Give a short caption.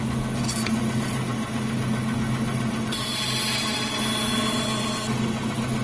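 Vertical bandsaw running with a steady hum while it cuts wedges from a board in a jig.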